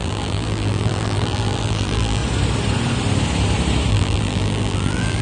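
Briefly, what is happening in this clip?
Steady rumble of road traffic from a nearby street.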